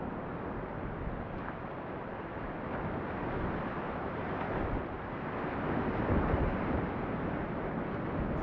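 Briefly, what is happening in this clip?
Rushing whitewater around a kayak running river rapids.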